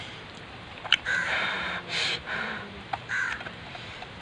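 Crows cawing repeatedly, several harsh calls of under half a second each. Two light clicks come about a second in and near the end, as a wooden stick knocks against a steel tumbler.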